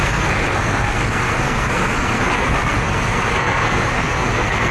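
Diesel bus engines running with a steady low rumble, mixed with general traffic noise.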